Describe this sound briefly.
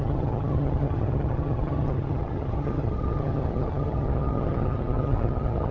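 Motorcycle engine running steadily on the move, with wind and road noise over the on-board microphone.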